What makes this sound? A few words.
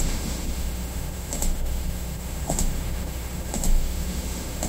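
computer mouse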